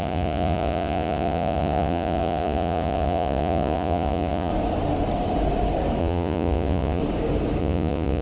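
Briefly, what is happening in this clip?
MTR Tuen Ma Line C-train electric multiple unit pulling out of the platform and running away.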